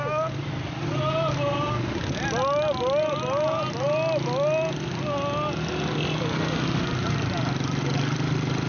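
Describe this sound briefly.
Small motorcycle engine running steadily while the bike is ridden, with men's voices calling out over it in rising and falling phrases.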